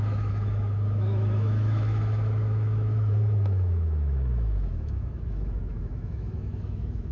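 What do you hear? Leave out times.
Turbocharged 3S-GTE inline-four of a Toyota MR2 SW20, running through an aftermarket cat-back exhaust.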